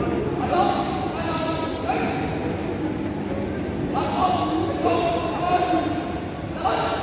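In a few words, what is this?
marching footsteps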